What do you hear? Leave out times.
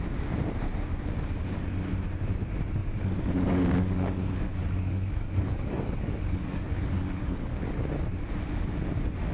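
Hexacopter's electric motors and propellers running steadily, heard close up through the on-board key chain camera's microphone, with a constant low hum and a thin high whine.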